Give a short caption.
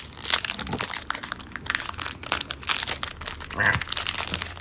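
The foil wrapper of a Pokémon TCG Brilliant Stars booster pack crinkling and tearing as it is worked open by hand, in a dense, irregular run of crackles.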